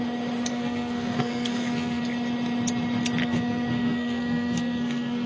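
A steady electrical hum with a few faint scattered clicks. The hum starts suddenly.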